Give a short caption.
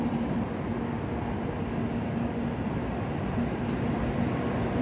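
An N700A Shinkansen train pulls out of the station and accelerates past the platform.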